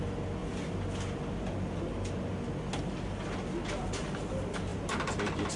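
A steady, loud low hum with a noisy background. A cluster of short sharp clicks comes near the end.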